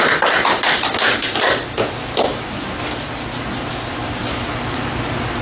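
Small audience applauding with scattered individual claps that thin out and stop about two seconds in, leaving a steady low room hum.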